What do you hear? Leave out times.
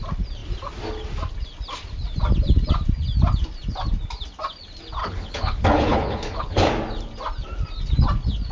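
Chickens clucking, a rapid run of short calls with high little notes above them, over a low rumble.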